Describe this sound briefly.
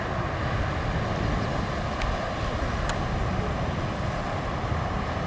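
Steady wind rumbling over the camera microphone, with the sea rushing in the background.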